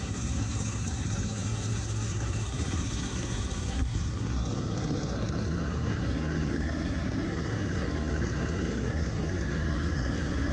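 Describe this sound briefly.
1941 Boeing Stearman biplane's radial engine and propeller running steadily in flight, loud, with wind rushing past the open cockpit.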